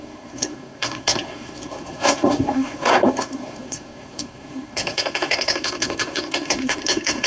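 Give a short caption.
Hand-held pump spray bottle squirted in quick runs of several pumps, each run a rapid string of clicks and misty hiss, with rustling of hands in hair between the runs.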